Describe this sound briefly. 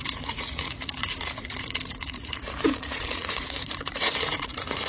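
Clear plastic packaging bag crinkling and crackling in irregular bursts as it is handled and pulled open.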